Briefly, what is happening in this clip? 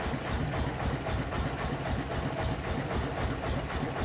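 Sawmill's engine running steadily at idle with a fast, even low pulsing.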